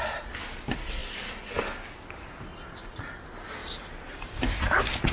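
Heavy, out-of-breath panting, loudest in a couple of hard breaths near the end, with a few short scuffs of footsteps on rock.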